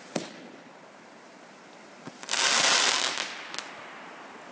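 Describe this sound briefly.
Fireworks going off.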